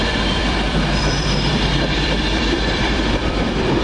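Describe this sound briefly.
Class 390 Pendolino electric train pulling out past the platform.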